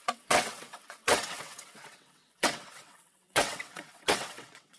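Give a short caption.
Bamboo being chopped.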